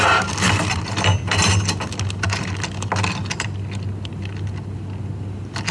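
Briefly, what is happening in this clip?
Small plastic and metal construction-kit parts clicking and rattling as a hand rummages in a plastic zip-lock bag, with the bag rustling.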